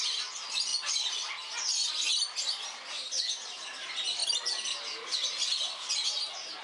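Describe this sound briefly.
Many caged parrots chirping and squawking at once: a dense, shrill, unbroken chatter of short calls.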